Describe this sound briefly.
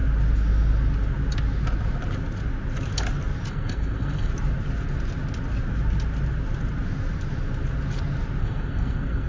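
Steady low rumble of background noise, with scattered small clicks and rustles from fingers handling the thin wires and tiny LEDs of a string of LED fairy lights.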